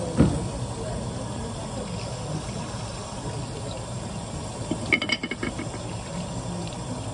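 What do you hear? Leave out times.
Steady running tap water splashing over a wet cutting board.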